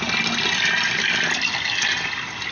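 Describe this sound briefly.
Water being poured into a large glass jar in a steady stream, its note rising as the jar fills.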